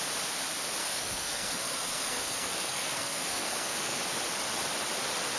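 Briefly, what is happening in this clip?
Waterfall and the white-water cascades below it rushing over rock steps: a loud, steady rush of water that does not change.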